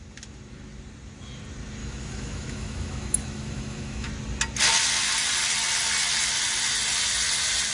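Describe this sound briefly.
Cordless electric ratchet running in two loud, steady bursts with abrupt starts and stops.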